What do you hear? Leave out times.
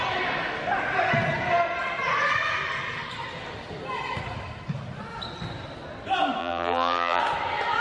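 Handball game sounds echoing in a large sports hall.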